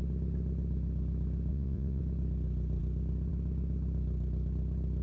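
Mazda MX-5 Miata's inline-four idling steadily through an aftermarket cat-back exhaust with a large polished tip, giving a low, even burble with no revving.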